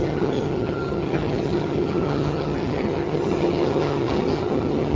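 Running noise inside an R62 New York City subway car moving through a tunnel: a steady rumble of wheels and traction motors, with a few light knocks from the wheels on the track.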